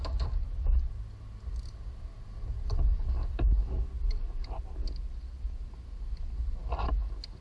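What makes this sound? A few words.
hand tools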